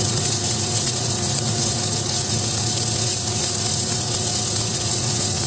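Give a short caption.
Submerged arc welding rig: a steady low hum of the welding equipment with two sharp clicks.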